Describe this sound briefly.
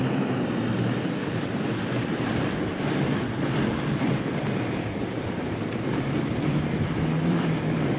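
Wind buffeting the microphone and fat-bike tyres rolling over packed snow on a downhill run, a steady rushing noise.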